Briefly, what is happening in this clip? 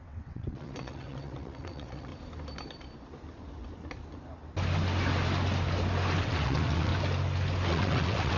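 Narrowboat's diesel engine running steadily with a low hum, mixed with outdoor wind noise.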